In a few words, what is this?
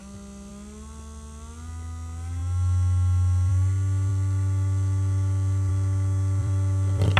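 electric motor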